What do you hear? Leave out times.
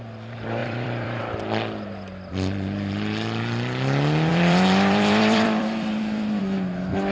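Mitsubishi Lancer rally car's engine revving hard and dropping again and again as it accelerates out of and lifts into corners, the pitch climbing and falling many times. It grows louder whenever the car passes close.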